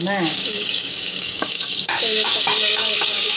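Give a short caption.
Ginger-garlic paste and cumin seeds sizzling in hot oil in a pressure cooker, stirred with a spoon that clicks against the pot now and then.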